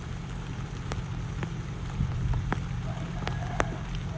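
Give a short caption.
Sparse raindrops ticking at irregular moments, about a dozen sharp ticks, over a steady low rumble of wind on the microphone.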